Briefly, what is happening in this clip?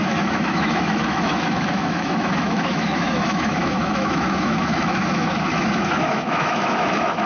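Backhoe loader's diesel engine and hydraulics running steadily under load while its boom-mounted trencher cuts a narrow trench through soil.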